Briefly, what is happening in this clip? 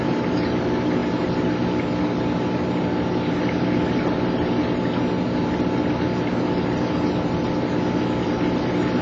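Steady mechanical hum over a constant rush of moving water, from a reef aquarium's pumps circulating the tank water.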